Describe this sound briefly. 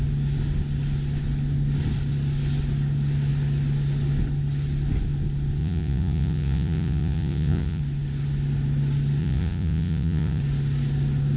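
Outboard motor running steadily as the boat cruises, a constant low drone over the rush of water and wind.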